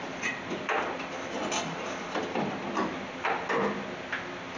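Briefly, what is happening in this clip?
Irregular metal clicks and clinks from a headlight bucket and its retaining spring being worked into place by hand in a 1981 Chevy C10's radiator support.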